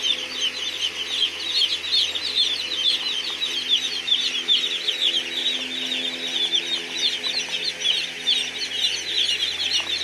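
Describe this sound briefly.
Many birds chirping continuously in a dense chorus of short, rapidly repeated high notes, over a faint steady hum.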